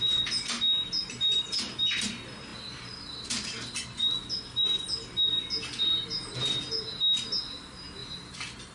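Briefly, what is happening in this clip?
Common blackbird pecking food from inside a glass jar lying on its side: sharp, irregular taps of its beak against the glass and seeds.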